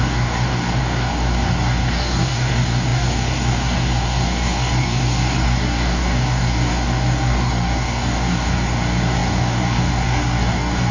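Loud, steady hum and drone of running refrigeration machinery on a compressor rack, unchanging throughout.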